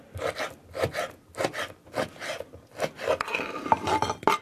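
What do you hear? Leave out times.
Kitchen knife slicing and dicing pork fat on a wooden cutting board.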